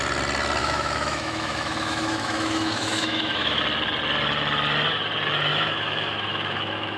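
Belarus 510 tractor's diesel engine running steadily as it hauls a heavily loaded sugarcane trailer past close by, with a brief hiss about two and a half seconds in.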